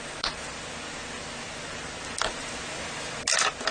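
Sharp clicks and taps of small hand tools being handled on the work table: a single click about half a second in, another about halfway through, and a quick cluster of clicks near the end.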